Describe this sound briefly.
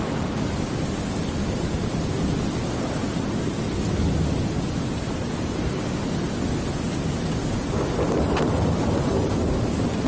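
Thunderstorm.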